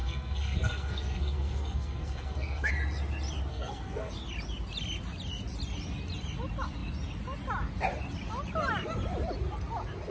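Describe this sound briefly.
Dogs barking and yipping now and then, in short scattered calls, over a steady low rumble.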